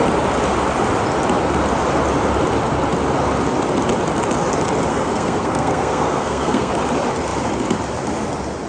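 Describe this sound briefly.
Gauge 1 model passenger train, an electric locomotive pulling blue coaches, running over the layout's track.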